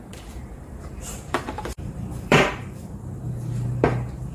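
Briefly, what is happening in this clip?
Chef's knife cutting a block of tofu, the blade knocking on the cutting board at each stroke: a few scattered knocks.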